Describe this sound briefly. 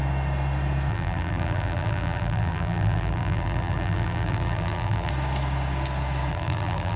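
Skid steer engine running steadily under load.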